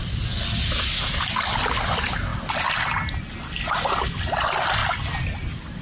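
A person wading through shallow water in a flooded rice paddy: irregular splashes and sloshing, with rice plants and a fishing net swishing as they are pushed through, over a low steady rumble.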